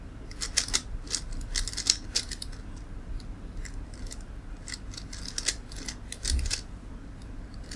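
Plastic megaminx puzzle being turned quickly by hand, its layers making a fast, irregular run of light clicks and clacks.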